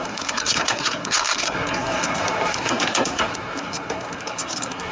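Coins clinking as they are picked out of a cash register's coin drawer and handed over as change: a handful of sharp metallic clinks, the loudest about one, one and a half and three seconds in.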